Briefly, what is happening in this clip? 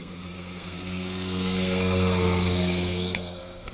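Two rally cars driving past one after the other at low speed, each engine note swelling as it nears and fading as it goes by.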